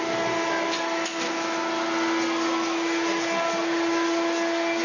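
An electric fan running steadily for ventilation, drawing welding fumes out of the room: a steady hum over rushing air.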